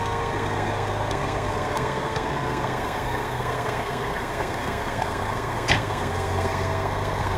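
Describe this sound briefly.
Fire trucks running.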